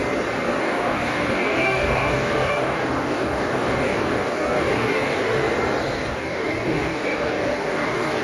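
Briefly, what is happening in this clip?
Shark Navigator Anti-Allergen upright vacuum cleaner running steadily, with the motor and airflow making an even rushing noise and a faint whistle that wavers in pitch.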